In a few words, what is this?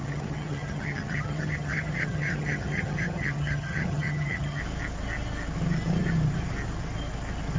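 motorcycle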